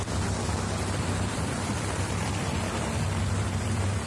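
Heavy monsoon rain, a steady even hiss, with a steady low hum underneath.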